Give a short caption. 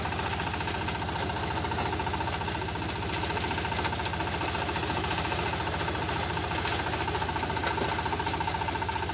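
VST walk-behind power tiller's single-cylinder diesel engine running steadily under load with a knocking clatter while its rotary tines till dry soil.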